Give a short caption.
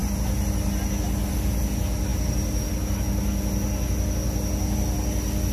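Purse seiner's onboard machinery running steadily: a constant low drone with an even hum that does not change.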